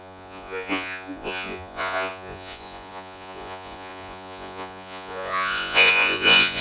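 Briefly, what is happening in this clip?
Stainless steel saucepan and its lid clinking.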